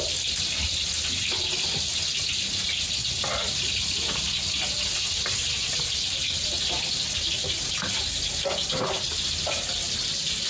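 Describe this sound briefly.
Steady hiss of food frying in oil, with a few sharp knife taps on a wooden cutting board as ingredients are cut.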